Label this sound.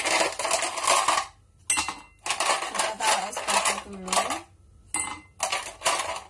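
ice cubes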